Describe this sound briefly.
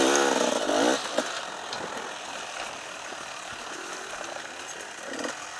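Enduro motorcycle engine revving up and down in repeated bursts as the throttle is opened and closed.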